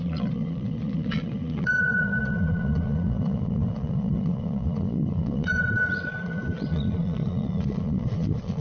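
Steady low rumble, with a bright chime-like ding about two seconds in and another near six seconds, each ringing out for over a second.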